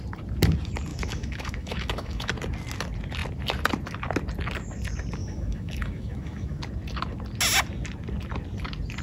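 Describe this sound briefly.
Stray dogs crunching dry kibble picked off the road, with irregular crisp crunches and chewing clicks.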